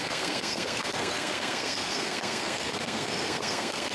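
Steady light rain falling on leaves and forest ground, with scattered single drips ticking through it.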